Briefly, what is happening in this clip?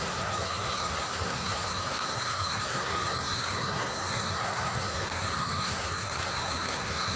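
Floodwater rushing past in a steady, even stream.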